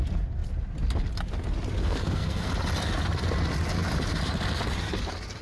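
Inside the cabin of a Subaru Forester driven slowly over a rough road: a steady low rumble of engine and tyres with scattered knocks from the car body, fading out near the end. The car is being driven on a punctured tyre.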